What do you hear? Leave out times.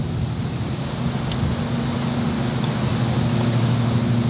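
Steady low hum of a motor running in the background.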